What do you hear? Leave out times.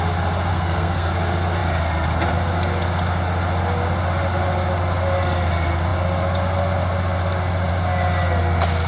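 Crawler bulldozer's diesel engine running steadily under load while the dozer pushes into trees, with a wavering whine over the low engine drone.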